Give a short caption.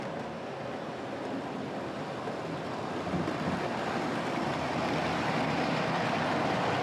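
Model trains running on a layout.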